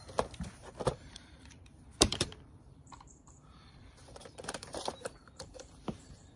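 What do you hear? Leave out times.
Cordless impact wrench tightening engine-mount bolts.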